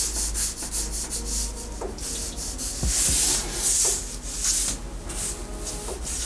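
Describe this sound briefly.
Black felt-tip marker rubbing across paper in many short, quick strokes.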